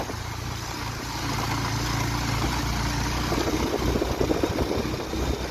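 Motorcycle engine running steadily as the bike is ridden, with wind and road noise over it.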